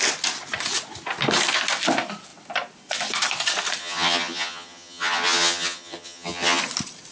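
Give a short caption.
Packaging wrap crinkling and rustling in irregular bursts as it is pulled off a serving tray.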